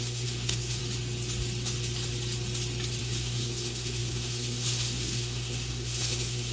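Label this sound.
frying pan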